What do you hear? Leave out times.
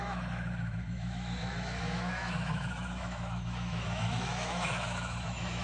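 Škoda Fabia Rally2 car's turbocharged four-cylinder engine running at low speed, its revs rising and falling several times as it creeps forward to a rally stage start.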